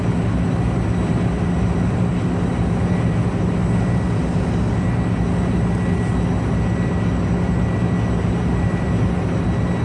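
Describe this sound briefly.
Steady workshop drone during arc welding on a ship's main-engine exhaust valve: an even noise with a constant low hum and a thin high whine.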